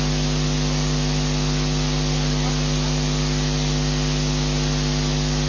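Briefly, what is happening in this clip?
Steady low electrical mains hum: a constant, unchanging buzz with no other sound over it.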